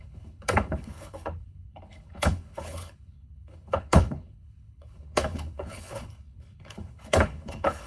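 Civivi Badlands Vagabond folding knife cutting through plastic zip ties: about five sharp snaps a second or two apart, with handling and rubbing between them.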